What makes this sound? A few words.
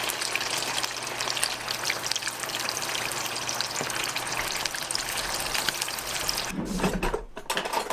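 deep frying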